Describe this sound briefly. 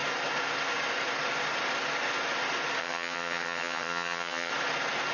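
Colchester Master 2500 engine lathe running under power while a carbide tool turns and bores a metal spacer blank.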